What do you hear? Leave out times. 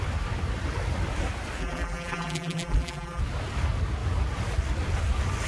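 Wind buffeting the microphone with a heavy, steady rumble over the rush of water along the hull of a small sailboat running through waves.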